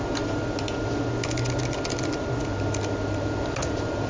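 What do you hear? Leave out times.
Typing on a computer keyboard.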